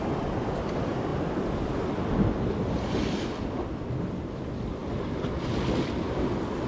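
Sea waves washing and splashing against jetty rocks, with wind buffeting the microphone. Two hissing splashes stand out, about three seconds in and again near six seconds.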